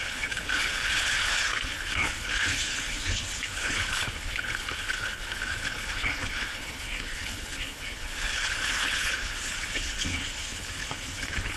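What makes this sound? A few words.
skis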